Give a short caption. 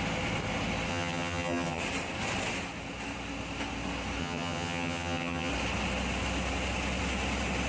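MSRTC diesel bus running along a road, heard from inside the cabin: a steady engine drone with road noise and the rattling of the bus body.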